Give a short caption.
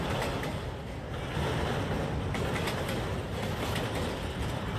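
Freight train cars rolling past.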